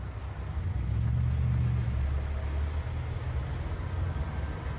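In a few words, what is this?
semi truck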